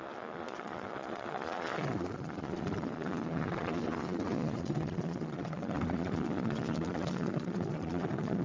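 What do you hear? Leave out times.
Skateboard wheels rolling steadily along a paved path.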